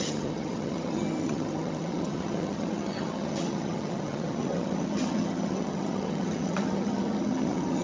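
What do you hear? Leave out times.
Steady low hum of a small motor, with a few faint sharp clicks.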